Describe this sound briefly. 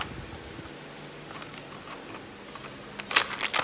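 Light plastic clicks and taps from a toy makeup palette being poked and dabbed with a small applicator stick.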